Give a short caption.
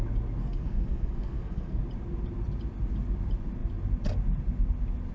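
Steady low rumble of a vehicle driving along a highway, engine and road noise rising and easing slightly in level.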